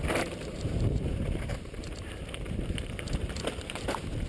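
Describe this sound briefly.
Mountain bike descending a loose gravel trail at speed: wind buffeting the action camera's microphone over the rumble of the tyres, with scattered sharp clatters and knocks as the bike rattles over stones.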